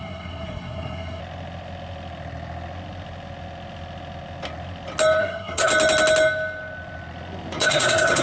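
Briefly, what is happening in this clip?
Hydraulic post driver on a Yanmar mini excavator hammering a steel solar-array pier into the ground.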